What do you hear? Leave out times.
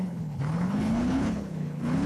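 Off-road racing buggy engines revving hard under load while climbing a muddy slope.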